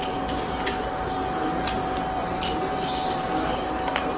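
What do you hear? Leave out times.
About a dozen sharp, irregular clicks and small snips as a small hand tool works along the side of a plastic model airliner's fuselage, removing tape or packing from the model. A faint steady tone sits underneath.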